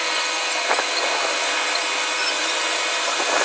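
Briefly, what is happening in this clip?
Pencil scratching and shading on drawing paper, with a few sharper strokes standing out now and then, over a steady background hiss with a faint hum.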